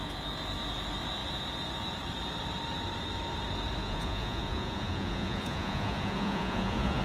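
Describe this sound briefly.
London Northwestern Railway electric multiple-unit train moving along the platform.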